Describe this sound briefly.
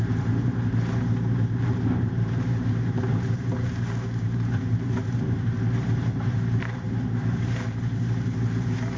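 Industrial vacuum truck running steadily: the even, low drone of its engine and vacuum pump pulling waste water and sludge out of the tank through the hose.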